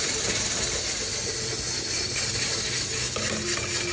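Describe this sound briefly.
Steady low hiss with a few light clicks and knocks from dishes being handled.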